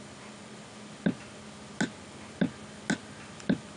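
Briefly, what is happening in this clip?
Six short, sharp clicks, irregularly spaced, from the pen or pointing device used to handwrite on a computer screen, over near silence.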